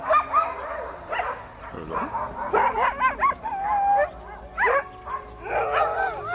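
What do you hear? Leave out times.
Several sled dogs on a chain line barking and yelping in overlapping bursts.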